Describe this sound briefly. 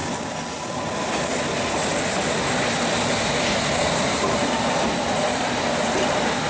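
London Underground S stock train pulling out of the station: the rumble of wheels on rail under a motor whine that rises in pitch as it picks up speed.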